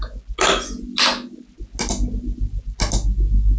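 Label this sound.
mouse and keyboard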